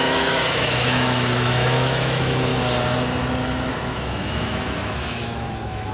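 Honda police motorcycle engine revving up and down as the rider accelerates and brakes through tight turns. The engine note holds fairly steady, drops about halfway, then climbs again near the end.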